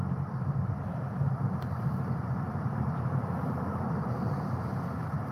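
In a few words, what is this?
traffic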